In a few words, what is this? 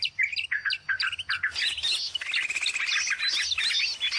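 birds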